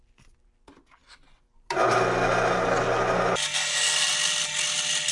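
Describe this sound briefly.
Drill press driving a 1/2-inch twist drill through a 1/4-inch pilot hole in 1/4-inch steel bar.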